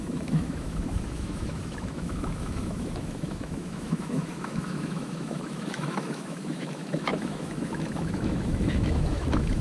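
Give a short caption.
Water sloshing against a plastic kayak hull, with wind rumbling on the microphone and scattered small clicks and knocks.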